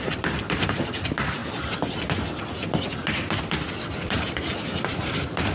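Chalk writing on a blackboard: a string of sharp, irregular taps and strokes as letters are written.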